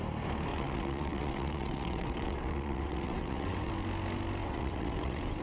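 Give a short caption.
Racing kart's Briggs & Stratton World Formula single-cylinder four-stroke engine under hard racing use, heard from the driver's helmet. The engine pitch climbs and drops repeatedly as the driver accelerates out of corners and lifts or brakes into them.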